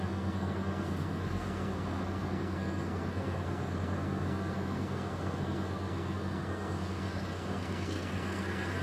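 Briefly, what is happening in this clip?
Diesel engine of a hydraulic excavator running, heard from inside its cab.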